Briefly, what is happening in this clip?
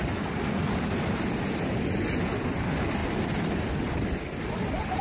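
Sea waves washing and breaking against a rocky shore, with wind buffeting the microphone.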